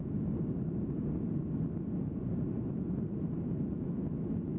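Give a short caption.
Steady low rumble inside the cabin of an Airbus A330-343 moving on the ground, its Rolls-Royce Trent 700 engines running with the airframe and cabin air noise, even in level and not rising.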